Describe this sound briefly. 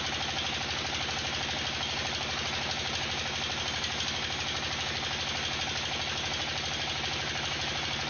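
Sawmill band saw running steadily, its blade cutting lengthwise through a teak log.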